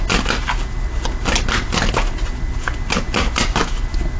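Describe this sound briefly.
A deck of tarot cards being shuffled by hand: a run of quick, irregular papery clicks and flicks as the cards slide and tap against one another.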